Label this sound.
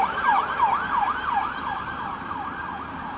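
siren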